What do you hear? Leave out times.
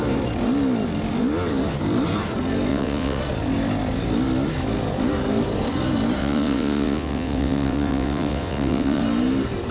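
Enduro motorcycle engine revving up and down continuously, its pitch rising and falling again and again as the throttle opens and closes.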